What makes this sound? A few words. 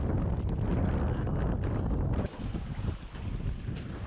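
wind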